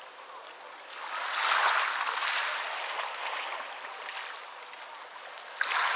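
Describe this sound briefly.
Moving water.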